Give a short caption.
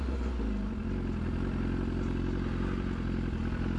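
BMW S1000RR inline-four sport-bike engine running as the bike rides. Its note holds.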